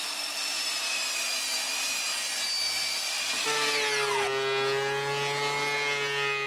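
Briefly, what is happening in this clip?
Woodworking power tools running through aromatic red cedar, a motor whining steadily throughout.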